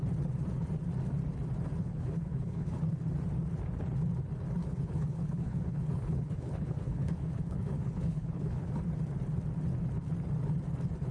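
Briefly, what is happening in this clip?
A DN-class iceboat under way at speed: the steel runners on the ice make a steady, dense rumble, mixed with the rush of wind.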